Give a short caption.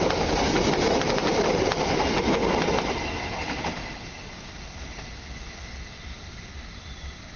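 Passenger train coaches passing close, wheels rumbling and clattering on the rails.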